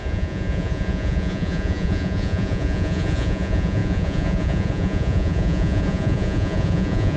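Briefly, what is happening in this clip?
Freight cars of a Canadian National mixed train rolling steadily through a road grade crossing.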